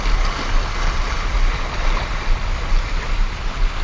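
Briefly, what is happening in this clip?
Small sea waves washing and gurgling over shoreline rocks, over a steady low rumble.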